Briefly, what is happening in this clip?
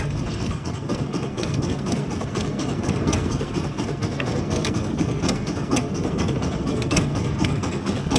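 A small fishing boat's engine running with a fast, even beat.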